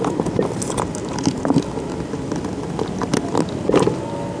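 Scattered light clicks and taps of small laptop parts and a precision screwdriver being handled as an Asus Zenbook is put back together, in sped-up footage.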